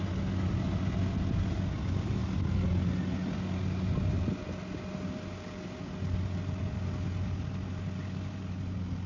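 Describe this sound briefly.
Kubota rice combine harvester running under load while cutting rice.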